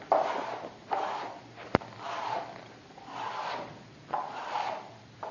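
Plasterer's float rubbed over a Hardwall plaster coat in short repeated strokes, about seven scraping swishes, with one sharp click about one and a half seconds in.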